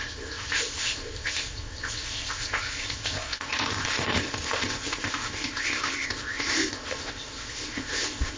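Mud-building work with a clay pot: a short burst of scraping and knocking about halfway through, with smaller knocks after it, over faint bird calls.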